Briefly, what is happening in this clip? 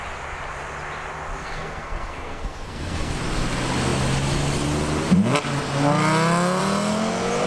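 Supercar engines accelerating hard through the gears.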